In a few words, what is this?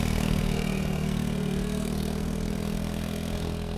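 motorcycle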